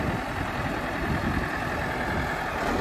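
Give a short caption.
JCB 214 Series 3 backhoe loader's diesel engine idling steadily.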